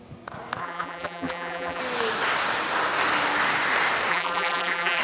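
Congregation applauding: a few scattered claps about half a second in, building to steady applause by about two seconds.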